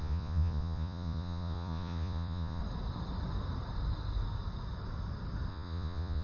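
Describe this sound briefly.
Insects trilling steadily at a high pitch, over a constant low rumble.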